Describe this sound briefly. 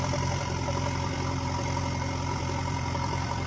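Steady diesel engine running sound for the toy backhoe loaders, shifting pitch a couple of times.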